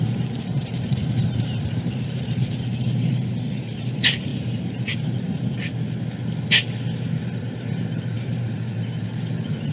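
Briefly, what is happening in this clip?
A male bald eagle sneezing on the nest.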